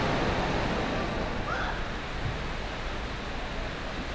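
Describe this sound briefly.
Indoor swimming pool ambience: a steady wash of swimmers splashing in the lanes, with a faint murmur of voices.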